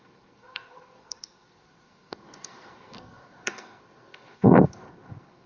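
Scattered clicks from a computer mouse and keyboard while text is selected, copied and entered at a computer. A single louder, low thump comes about four and a half seconds in.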